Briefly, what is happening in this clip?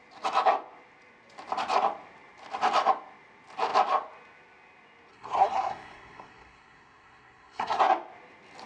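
Kitchen knife chopping cooked shrimp into small pieces on a cutting board.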